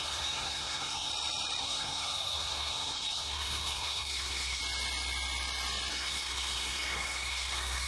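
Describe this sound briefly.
Cordless 20-volt brushless pressure washer running steadily, its motor and pump whining under the hiss of the water jet as it rinses a motorbike.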